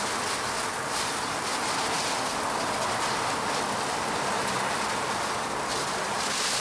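Food frying on a hot griddle at a street toast stall, a steady sizzling hiss with a short louder burst near the end.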